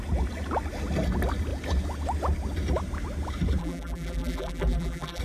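Water running and gurgling in a stainless steel sink, with many quick bubbling notes over a low rumble.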